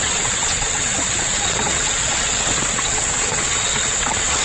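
Insects droning steadily at a high, even pitch, with a few faint soft clicks from a spoon and plate.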